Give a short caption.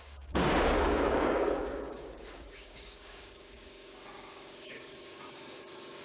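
A paint-filled plastic bottle bursting under compressed air.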